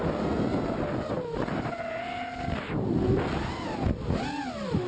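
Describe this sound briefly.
FPV racing quadcopter's brushless motors and propellers whining in flight, heard from the onboard camera. The pitch swoops up and down over and over as the throttle is worked.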